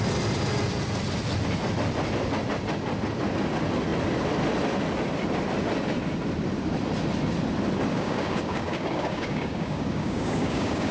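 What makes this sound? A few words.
freight train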